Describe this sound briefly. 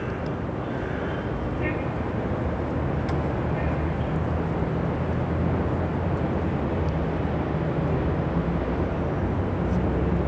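Outdoor location ambience: a steady low rumble that grows slightly louder.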